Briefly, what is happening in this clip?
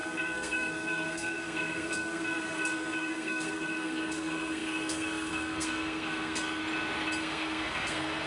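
Grade-crossing warning bells ringing in a steady repeating pattern while a CapMetro MetroRail Stadler GTW diesel multiple unit passes through the crossing.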